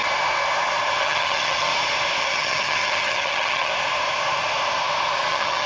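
Four-engine Boeing 707 jetliner taxiing, its jet engines giving a steady rushing noise with a faint high whine running through it.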